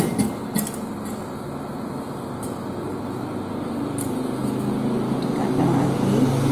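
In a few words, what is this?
hum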